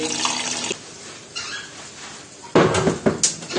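Water swishing over sprouted wheat in a bowl, cut off abruptly about half a second in. About two and a half seconds in come several sharp knocks and clatters of a metal tray and meat grinder being handled on a wooden counter.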